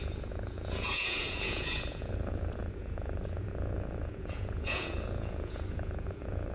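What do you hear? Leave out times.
A nine-week-old kitten purring steadily while being stroked.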